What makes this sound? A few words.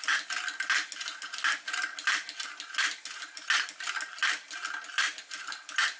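drop hammer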